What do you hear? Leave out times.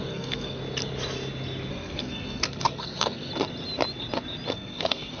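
Close-miked mouth sounds of a person chewing crispy shredded beef dendeng balado.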